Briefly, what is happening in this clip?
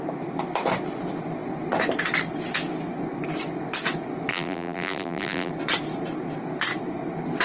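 Small metal parts of a baitcasting reel clinking and tapping as they are handled and set down during servicing, in irregular light knocks over a steady hum.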